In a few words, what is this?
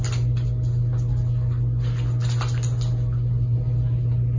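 room hum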